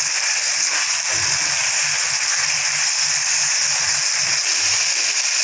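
Marinated chicken pieces sizzling steadily in their own released juices on a hot iron tawa, with a metal spatula stirring and scraping against the griddle now and then.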